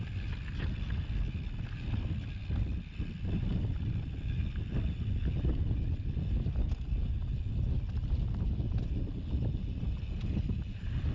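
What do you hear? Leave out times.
Mountain bike descending a rough mountain trail: tyres rolling and the bike rattling over stones, with wind rumbling on the microphone.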